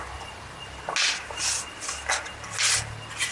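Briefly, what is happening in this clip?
A sheet of origami paper rustling and crinkling in the hands as it is folded and creased, in a series of short, faint crackles.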